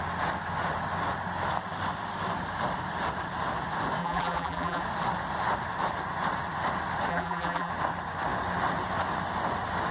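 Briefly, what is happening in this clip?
Heavy diesel truck engines running hard in a convoy climbing a steep dirt road: a steady, loud, rough drone under heavy load.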